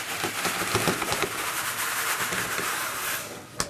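Dense crackling of many thin 3D-printed PLA hair strands snapping and tearing loose as the plastic sacrificial wall is pulled up off a large hairy lion print. It stops about three and a half seconds in, followed by one sharp click.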